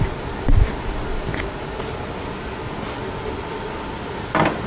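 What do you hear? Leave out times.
Sharp metal knocks and clinks from tools and parts being handled at a metal lathe whose chuck is stopped.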